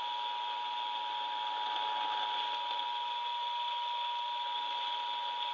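Emergency Alert System two-tone attention signal (853 and 960 Hz sounding together) over a clock radio's AM speaker, with a hiss of static beneath it. It is the steady alert tone that precedes a severe thunderstorm warning message.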